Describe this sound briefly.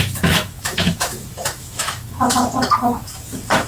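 Young hens clucking.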